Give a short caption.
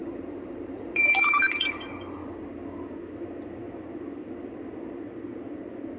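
Steady road and engine noise inside a moving car's cabin, an even low rumble with tyre hiss.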